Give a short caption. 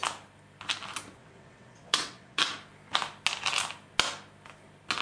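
Small six-sided dice clicking together as a hand picks them up one or a few at a time off a gaming mat.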